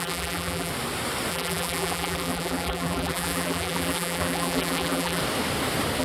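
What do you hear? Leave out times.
Sea surf breaking and washing over a rocky shoreline: a steady rush of white water that swells slightly now and then.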